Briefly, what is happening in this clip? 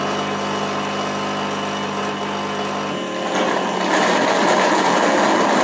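Yeedi Mop Station Pro self-cleaning station running its mop-pad cleaning cycle.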